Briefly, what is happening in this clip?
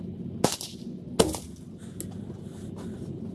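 Rifle shots at a shooting range: about sixteen sharp cracks at irregular intervals, some louder than others. They include a .223 AR-pattern rifle with a 12.5-inch barrel firing a group of match ammunition.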